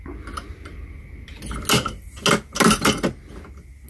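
Frankford Arsenal hand depriming tool and fired brass cartridge cases: a few sharp metallic clicks and clinks as a case is seated and deprimed, bunched about two to three and a half seconds in.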